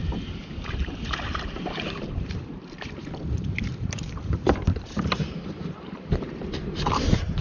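Wind buffeting the microphone and water lapping around a kayak, with scattered short clicks and knocks while a small fish is reeled in on a light spinning rod and reel.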